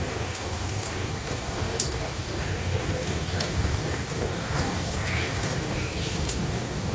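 Monsoon rain falling: scattered drops tick close by over a steady low rumble.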